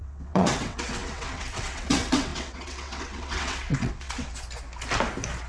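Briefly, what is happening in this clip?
A run of rustles, knocks and brief scuffs in a small room.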